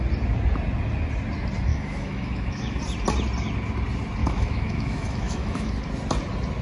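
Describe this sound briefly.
Tennis racket strings striking the ball.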